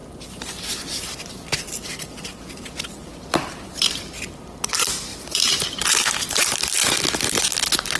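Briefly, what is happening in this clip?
A trading card pack's foil wrapper being torn open and crinkled.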